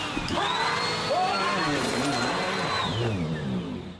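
Upright vacuum cleaner motor switching on with a quickly rising whine, running at a steady high pitch, then winding down about three seconds in. A voice cries out over it.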